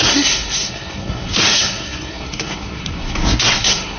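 Three sharp knocks or cracks, about a second and a half apart, over a low steady hum.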